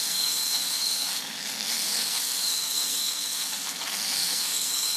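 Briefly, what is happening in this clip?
Angle grinder with a sanding disc running with a high motor whine that sags in pitch and recovers again and again as a chip on a circuit board is pressed against the disc and ground down in layers.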